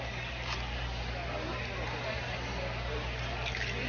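Chewing liquid-nitrogen-frozen cereal balls, with a short breath blown out near the end that carries the cold vapor. Behind it is the steady low hum and faint voices of a busy indoor hall.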